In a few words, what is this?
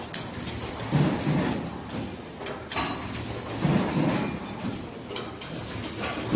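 binding machine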